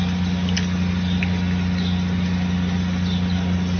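A steady low mechanical hum, even in level throughout, with a few faint clicks over it.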